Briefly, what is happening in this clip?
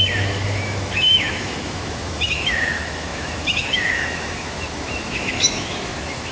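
Several songbirds singing and calling in short, scattered phrases of chirps and trills, with a faint low hum underneath.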